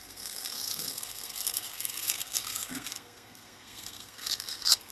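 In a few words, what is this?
paper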